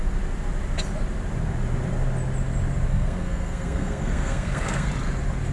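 Car running on the road, heard from inside the cabin: a steady low engine and road rumble, with a low drone that settles in about one and a half seconds in and a single click about a second in.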